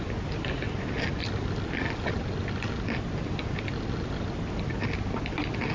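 A person chewing a mouthful of gooey chocolate cookie pizza close to the microphone: faint, irregular mouth clicks and smacks.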